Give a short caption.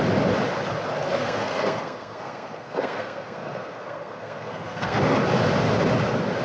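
Sea waves surging in and washing against a stone seawall.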